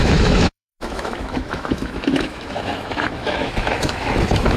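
Mountain bike running down a dry dirt and rock trail: heavy wind and tyre rumble on the microphone, broken off suddenly by a gap of silence under a second in. After it, quieter tyre crunch over loose dirt and stones with many sharp clicks and rattles from the bike.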